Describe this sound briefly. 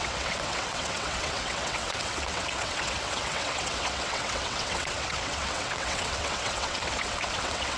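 Steady rain, with many separate drops landing as sharp ticks over an even hiss.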